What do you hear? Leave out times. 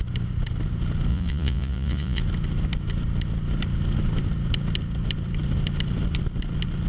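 A 2013 Harley-Davidson V-Rod Muscle's liquid-cooled Revolution V-twin running under way. The engine note eases off and picks up again several times, with scattered light ticks over it.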